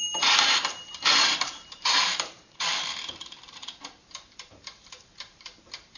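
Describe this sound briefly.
A run of metal clicks and clinks from the knife on the oven's wire rack and the oven controls.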